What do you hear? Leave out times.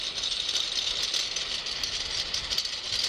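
Trike rolling fast downhill on asphalt: a steady hiss of wheels on the road surface with constant light rattling and clicking.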